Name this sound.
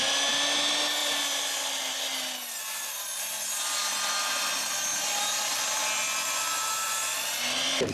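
miter saw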